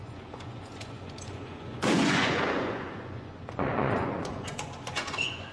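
Two loud gunshots, about two seconds in and again a second and a half later, each trailing off in a long echoing decay. Faint clicks and knocks come before them.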